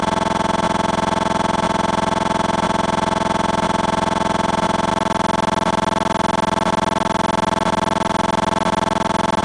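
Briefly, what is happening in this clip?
A steady, unchanging hum made of several fixed tones at an even level.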